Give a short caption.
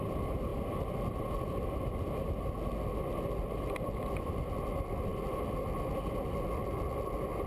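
Steady rush of wind on the microphone of a camera mounted on a moving road bicycle, with a few brief knocks.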